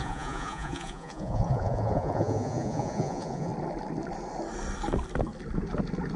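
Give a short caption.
Scuba regulator breathing recorded underwater.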